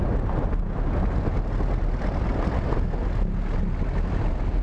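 Steady wind rumble on the microphone of an action camera mounted on a moving vehicle, mixed with engine and road noise.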